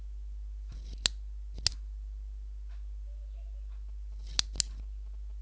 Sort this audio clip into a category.
Sound effects > Other